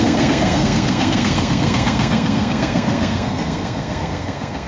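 Empty intermodal freight cars (a baretable train) rolling past at a grade crossing, their wheels clacking over the rail joints. The sound fades steadily as the end of the train goes by, and the clacking thins out after about three seconds.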